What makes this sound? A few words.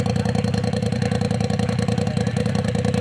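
race buggy engine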